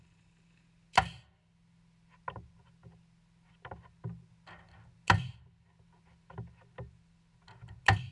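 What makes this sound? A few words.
nail gun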